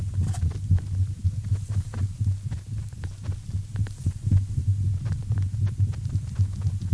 local guy shows old reel tape in the wind
old reel tape used for scaring birds away from strawberry patch
8 July, ~13:00